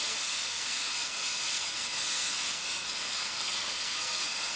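15-inch gauge steam locomotive standing with steam hissing steadily out at the front by its cylinders.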